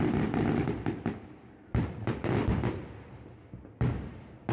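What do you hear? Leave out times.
Aerial firework shells bursting in quick succession, sharp bangs and booms with crackle between them. There are short lulls in the first part.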